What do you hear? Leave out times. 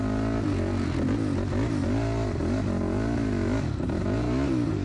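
ATV engine running hard at close range, its revs rising and falling over and over as the throttle is worked over rough trail.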